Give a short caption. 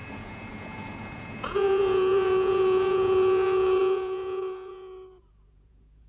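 An electric site horn (hooter) mounted on a cabin wall sounds one long steady blast at a single pitch.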